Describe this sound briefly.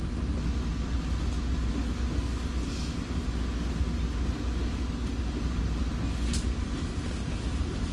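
Commuter train running between stations: a steady low rumble with a few sharp clicks scattered through it.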